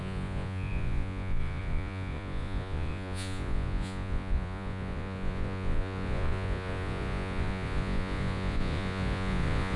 Minquan W. Rd., Taipei City - walking on the Road
walking on the Road, Traffic Sound, Environmental sounds
Binaural recordings
Zhongshan District, Taipei City, Taiwan